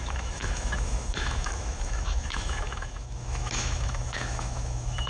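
Paint roller on an extension pole back-rolling wet MMA resin over concrete: faint sticky clicking and crackling over a low steady hum, with a brief high squeak near the end.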